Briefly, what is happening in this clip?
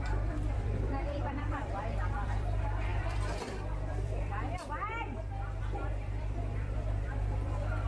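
Busy wet-market stall: people talking in the background over a steady low hum and the bubbling of aerated live-seafood tanks.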